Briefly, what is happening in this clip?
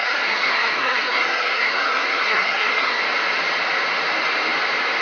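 Steady hiss of receiver static from a Galaxy radio's speaker, with no station transmitting on the channel after the last one unkeys.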